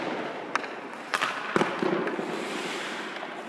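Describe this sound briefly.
Hockey pucks shot one after another with a stick.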